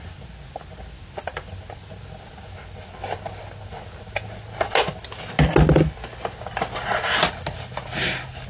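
Handling of a small cardboard box and paper packets: light taps and rustling, a few sharp knocks about five to six seconds in, and papery rustles near the end.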